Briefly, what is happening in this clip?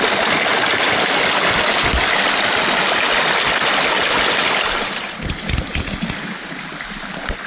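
Small mountain creek rushing and splashing over rocks.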